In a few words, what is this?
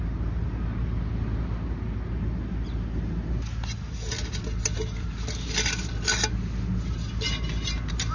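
crow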